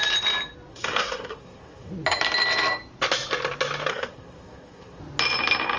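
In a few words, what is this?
glass with ice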